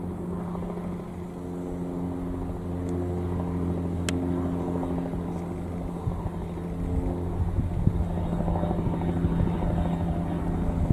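A steady, low engine drone running at constant speed throughout, with an uneven low rumble joining it in the second half and one sharp click about four seconds in.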